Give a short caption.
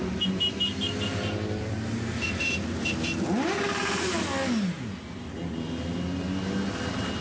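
A long stream of motorcycles riding past at low speed, their engines running together in a steady mix.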